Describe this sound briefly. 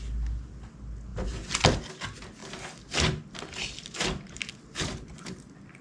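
Clear slime being squished and worked by hand, making a dense, irregular run of sticky pops and clicks.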